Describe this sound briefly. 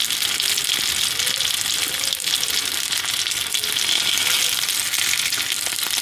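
Burger patties sizzling and crackling steadily in a hot pan over a gas camping stove.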